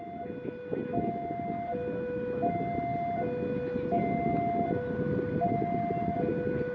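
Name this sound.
level crossing alarm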